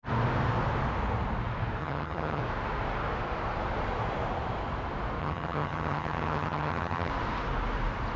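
Steady city street traffic noise, an even hum of passing cars, starting right after a brief silence near the start.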